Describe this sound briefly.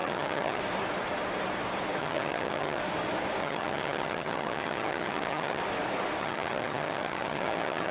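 Heavy rain falling steadily on banana leaves: an even, unbroken hiss of drops.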